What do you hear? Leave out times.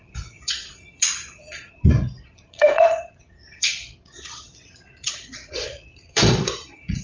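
Fingers squishing and mixing rice with chicken curry gravy on a plate, making many short, irregular wet clicks and smacks.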